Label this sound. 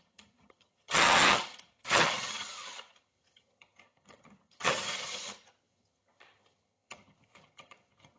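power drill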